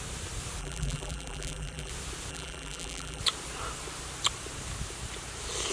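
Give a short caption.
Close eating and food-handling sounds as honeycomb is broken and brought to the mouth.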